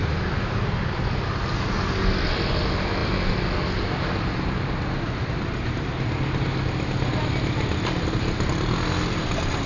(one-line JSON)
{"title": "Gongyuan Rd., 羅東鎮集祥里 - walking on the Road", "date": "2014-07-27 10:53:00", "description": "walking on the Road, Traffic Sound\nSony PCM D50+ Soundman OKM II", "latitude": "24.68", "longitude": "121.77", "altitude": "15", "timezone": "Asia/Taipei"}